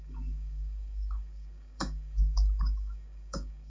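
Near quiet with a few faint, sharp clicks of a computer keyboard and mouse as a document is edited, the two clearest a little after one and a half seconds in and near the end.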